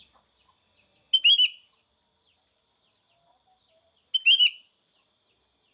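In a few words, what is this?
bulbul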